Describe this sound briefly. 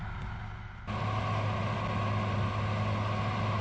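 New Holland tractor's diesel engine running steadily while pulling a McHale round baler.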